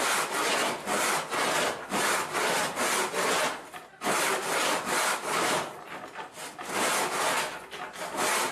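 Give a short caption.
Hand rip saw ripping along the grain of a dense 6 cm thick block of jala, a West African mahogany-type hardwood.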